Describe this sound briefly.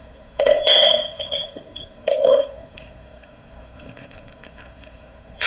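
Glass teacup and ceramic teapot clinking.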